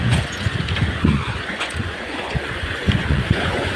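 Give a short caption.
Wind buffeting the microphone in irregular low gusts over a steady rushing background.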